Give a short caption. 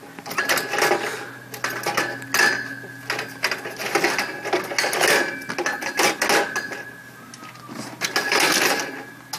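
Metal kick scooters clattering and knocking against a steel scooter rack as they are slotted in and shifted.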